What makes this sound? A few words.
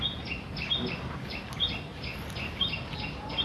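bird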